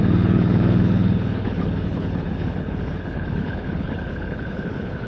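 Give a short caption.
Motorcycle engine running at road speed, heard from a camera on the rider's helmet.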